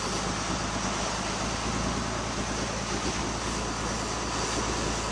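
Fishing boat's engine running with a steady low drone, under a constant hiss of water rushing past the hull and wind.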